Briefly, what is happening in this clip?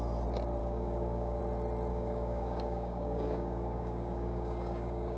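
Yanmar SV40 mini excavator's diesel engine running steadily, with a few faint knocks.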